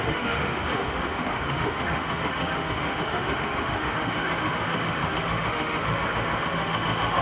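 Ford 7710 tractor's four-cylinder diesel engine idling steadily just after a cold start, with no block heater plugged in.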